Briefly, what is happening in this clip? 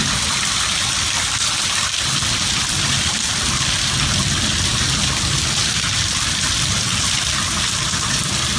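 Steady storm rain falling on a village street and its tiled roofs, with rainwater running down the street. A few louder drips stand out now and then.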